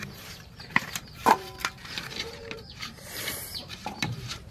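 Vegetables being cut on a boti, a curved floor-mounted blade: a string of sharp clicks and taps, the loudest about one and a half seconds in, with a brief ringing after it. Chickens cluck in the background.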